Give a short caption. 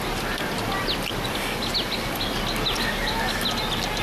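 Small birds chirping: many quick, short, high notes scattered throughout.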